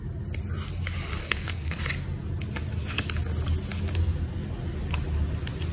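Thin clear plastic protective film being peeled off the back of a smartphone, crinkling and crackling in two spells with a few sharp clicks, over a low steady hum.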